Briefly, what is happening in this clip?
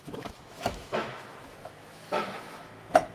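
Irregular metallic clicks and clinks of a socket wrench on an extension bar working a nut loose at a car battery.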